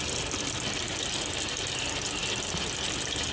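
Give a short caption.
Thick onion, yogurt and tomato masala bubbling in oil in a pot, a faint steady sizzle and hiss with fine crackle. The masala is fully fried, with the oil separated at the edges.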